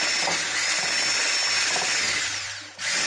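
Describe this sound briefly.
Electric hand mixer running, its beaters whisking cooked pudding in a glass bowl.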